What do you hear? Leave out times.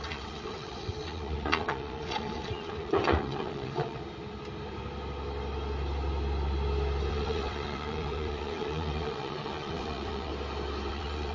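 Kobelco hydraulic excavator's diesel engine running steadily, its drone swelling and easing with the digging and swinging. Several sharp knocks cut through it as soil and rock drop into a dump truck's steel bed.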